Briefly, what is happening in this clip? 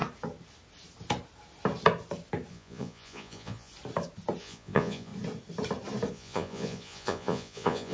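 A thin wooden rolling pin rolling out yeast dough into a thin sheet on a table: irregular rubbing and wooden knocks as the pin rolls back and forth.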